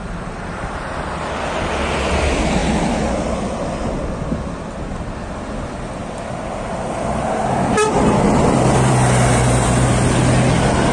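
An intercity bus approaching and passing with traffic noise, then sounding a loud, steady, low horn for about three seconds as it goes by. A sharp click comes just before the horn.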